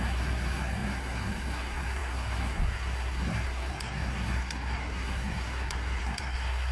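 Computer mouse clicks: four short, sharp clicks in two pairs in the second half, over a steady low background hum.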